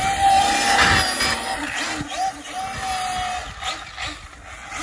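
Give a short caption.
Arrma Infraction 8S brushless electric RC car driving fast on wet asphalt: a high motor and drivetrain whine that rises and falls with the throttle over a hiss, swelling each time the car passes close and fading as it drives away.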